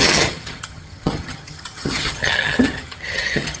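One hard sniff through a runny nose at the start. Faint scattered knocks and scuffs follow.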